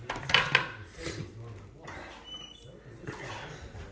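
Two sharp clicks of hard things knocking together at a meal table about half a second in, followed by softer scattered clinks and rustles over a low steady room hum.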